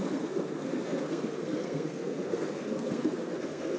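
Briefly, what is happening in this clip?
Rushing water of a flooded, high-running creek: a steady wash.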